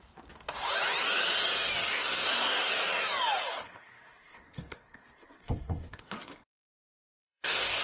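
Sliding compound miter saw spinning up, cutting through a board for about three seconds, then winding down, followed by a few knocks of the wood being handled. A short loud burst of similar sound cuts in near the end.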